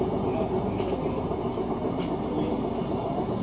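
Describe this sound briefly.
Route bus running, a steady low rumble of engine and road noise heard from on board.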